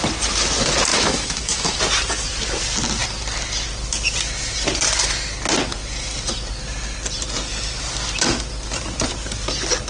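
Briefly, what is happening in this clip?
Cardboard toy box being handled and opened: scattered rustles and light taps of the flaps and packaging.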